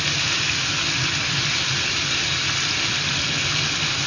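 Breaded chicken deep-frying in hot oil on high heat: a steady, dense sizzle, with a steady low hum underneath.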